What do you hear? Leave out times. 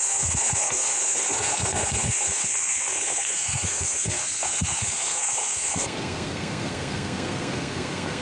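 Steady high-pitched insect drone from crickets or cicadas.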